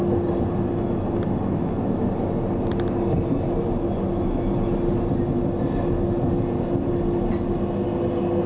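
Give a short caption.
Glacier Express electric train running, heard from on board: steady rolling noise of wheels on rail with a held low hum.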